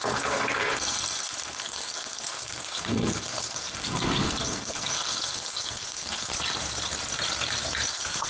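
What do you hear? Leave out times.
Minced garlic sizzling in hot oil in a pot, a steady frying hiss.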